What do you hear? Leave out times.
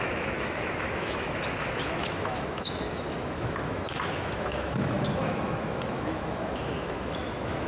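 Table tennis ball clicking sharply off bats and the table in a large hall, in bursts of rallies.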